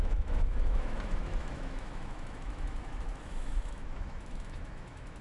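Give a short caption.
Road traffic beside a suburban road over a constant low rumble of wind on the microphone.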